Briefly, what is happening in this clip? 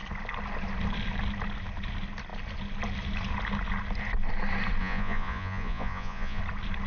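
Kayak being paddled through choppy water: continuous splashing and waves slapping against the hull, with scattered sharp splashes and knocks.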